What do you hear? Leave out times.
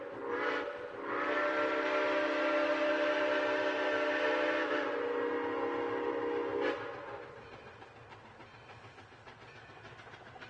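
ALCO 2-8-0 steam locomotive 60 passing close by under power.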